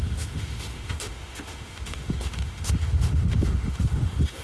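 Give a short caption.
Footsteps on a concrete footpath, a series of irregular sharp taps, over a low rumble of wind and handling on the phone's microphone.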